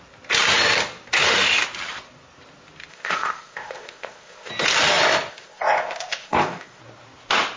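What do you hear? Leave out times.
Intermittent clinks and knocks of hand tools and steel suspension parts being handled.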